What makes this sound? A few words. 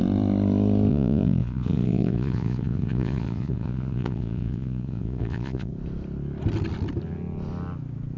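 dirt bike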